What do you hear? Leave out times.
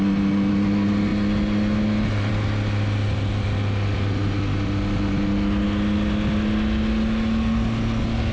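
Yamaha MT-09 SP's inline three-cylinder engine heard on board while riding.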